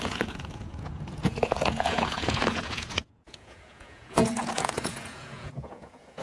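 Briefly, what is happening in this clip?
A car tyre slowly rolling over and crushing objects on asphalt, first foil-wrapped chocolate eggs and later bell peppers.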